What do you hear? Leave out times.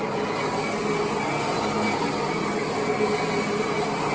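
Kirby upright vacuum cleaner running as it is pushed over carpet, its motor whirring steadily.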